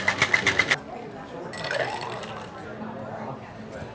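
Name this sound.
cocktail shaker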